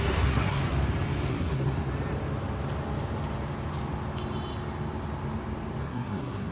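Low engine rumble of a motor vehicle, slowly fading away, with a brief high chirp a little past the middle.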